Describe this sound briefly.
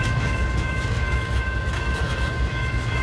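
Double-stack container train rolling past: a steady rumble of wheels and well cars on the rails, with a steady high-pitched ringing tone laid over it the whole time.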